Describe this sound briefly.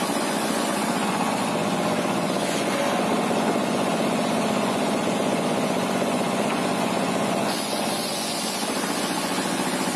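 Homemade circular saw bench driven by a diesel engine, running steadily while a large timber beam is ripped lengthwise. A high saw hiss swells and fades several times over the steady engine note as the blade bites into the wood.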